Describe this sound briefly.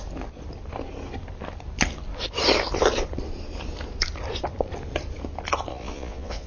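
Close-miked eating: a person chewing and biting into chicken curry with fried rice and a chicken lollipop, wet mouth sounds and irregular bites with a few louder ones along the way.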